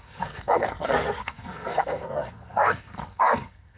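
Two pit bulls wrestling, with a run of rough snarls and barks. Two sharp barks come near the end, the loudest about three seconds in. The female is asserting dominance over the male.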